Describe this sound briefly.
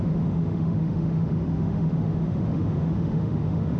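Steady drone of a Cessna P210 Silver Eagle's Rolls-Royce turboprop engine and propeller in flight, heard inside the cockpit: a strong low hum over an even rushing noise.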